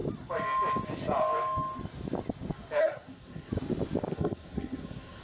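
A steam engine's whistle blows in two short blasts about half a second in. Steam hiss and background voices are heard with it.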